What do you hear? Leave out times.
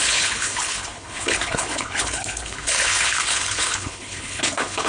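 Hands swishing and squeezing shredded vegetables in water in a metal basin.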